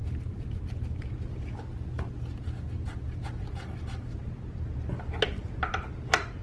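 Small clicks and scrapes of gloved hands fitting a hose clamp and hoses on a car's fuel pressure regulator, with three or four sharper clicks about two-thirds of the way through.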